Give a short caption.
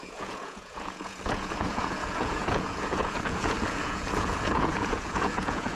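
Enduro mountain bike descending a rough, rocky trail, heard from an action camera on the rider or bike: wind rushing over the microphone, tyres rolling over rocks and gravel, and frequent clattering knocks from the bike.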